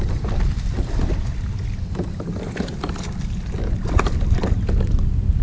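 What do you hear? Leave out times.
Kayak on the water: a low rumble of wind on the microphone.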